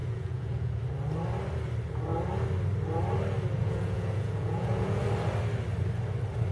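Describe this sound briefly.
Hummer H3's 3.7-litre inline-five through a Magnaflow performance exhaust, pulling through deep mud.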